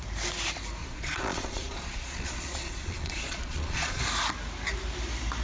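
Cardboard sleeve sliding off a metal Zippo gift tin: papery rubbing and scraping in short strokes, with a sharp click about a second in and a louder one near the end.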